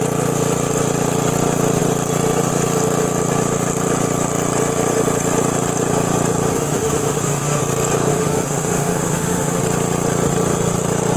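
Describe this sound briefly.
Small gas engine of a garden tiller running steadily, its rotating tines digging into and churning loose soil.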